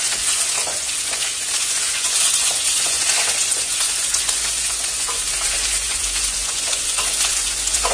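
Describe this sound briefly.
Onions and peppers with freshly poured grated tomato sizzling in a steel pot as they are stirred with a wooden spoon, with scattered light taps and scrapes of the spoon.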